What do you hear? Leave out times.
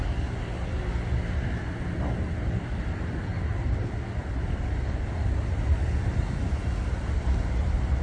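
Steady low outdoor rumble, heaviest in the deep bass and unevenly fluttering, with a faint hiss above it and no clear event standing out.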